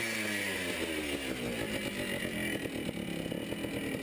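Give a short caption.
A 1974 Yamaha DT175's single-cylinder two-stroke engine being ridden.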